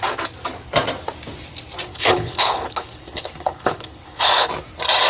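Wet fur squishing and rubbing in irregular bursts as hands massage conditioner into a soaked husky mix's double coat, with a sharp click a little before three and a half seconds in.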